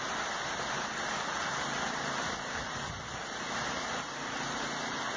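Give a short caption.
Heavy monsoon rain falling steadily on foliage and wet ground, an even hiss throughout.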